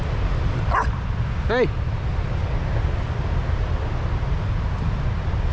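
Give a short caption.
Shar Pei dog giving a few short, sharp barks.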